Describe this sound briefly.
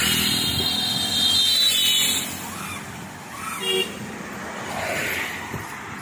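Road traffic.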